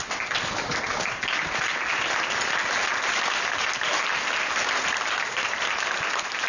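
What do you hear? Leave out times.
A room full of people applauding steadily, many hands clapping at once.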